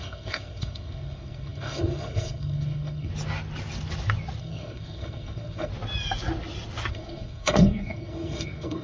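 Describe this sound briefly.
Handling noise from fitting a rubber lower radiator hose onto the radiator outlet.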